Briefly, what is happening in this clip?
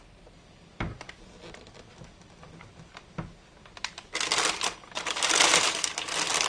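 Thin clear plastic wrap and bag crinkling as they are pulled off the appliance and bunched up by hand. The crinkling comes in several bursts.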